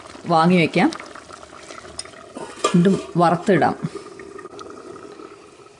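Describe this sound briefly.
Thick lentil and drumstick-leaf curry simmering in a stainless steel pot on a gas stove, with a metal spoon stirring it, heard faintly between short phrases of speech.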